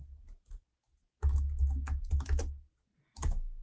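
Typing on a computer keyboard in short bursts: a few keystrokes, then a quicker run of keys about a second in, and a last keystroke near the end.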